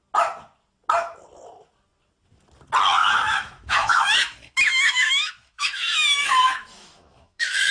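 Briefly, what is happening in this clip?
A small dog crying out over and over: three short yelps.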